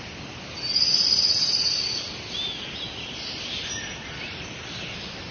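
Outdoor ambience with small birds giving short, high chirps, and a loud, high buzzing trill about half a second in that lasts just over a second.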